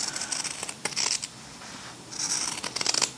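Fabric scissors snipping through folded cotton fabric, cutting close around a sewn seam. The cuts come quietly, in several short runs, with a pause a little before the middle.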